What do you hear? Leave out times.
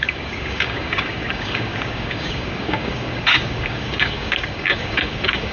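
Metal clinks and knocks from a pipe wrench and rusty threaded iron pipe being worked.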